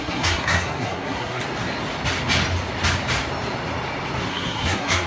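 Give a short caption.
Container wagons of a freight train rolling past close by at a steady speed. A continuous low rumble is broken by repeated groups of clacks as the wheelsets pass over rail joints.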